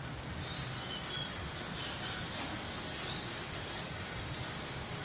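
Oriental magpie-robin singing: a scattered run of short, high whistled notes.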